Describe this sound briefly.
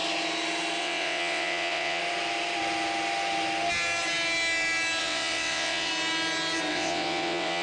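Ozito 2000-watt planer thicknesser running with a loud, steady motor whine while boards of old beehive-box timber are fed through and planed, the pitch shifting several times as boards go into and out of the cutter.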